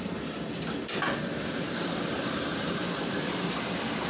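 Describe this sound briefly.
1950s Weil submersible sump pump being cycled.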